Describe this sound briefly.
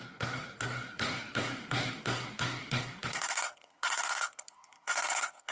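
Hammer tapping a pin punch to drive a fork-shaped retaining pin out of a steel 4-jaw lathe chuck.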